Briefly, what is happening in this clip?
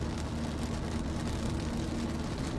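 Rain falling steadily on a car's windshield and body, heard from inside the car, with many separate drop ticks over an even hiss. A faint low steady hum runs underneath.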